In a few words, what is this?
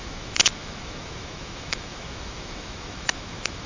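click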